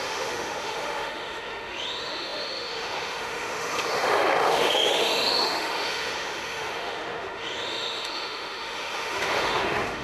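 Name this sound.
RC car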